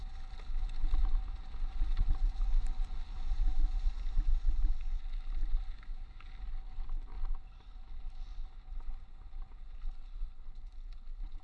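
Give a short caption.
Wind buffeting the microphone of a chest-mounted action camera on a mountain bike riding fast downhill on a dirt trail, under a heavy rumble from the tyres and occasional knocks from the bike over rough ground.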